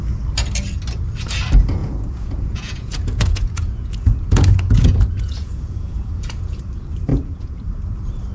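Knocks and thumps from gear being handled in a fishing boat: one sharp thump about one and a half seconds in, a cluster of knocks about four and a half seconds in, and scattered clicks, over a steady low rumble.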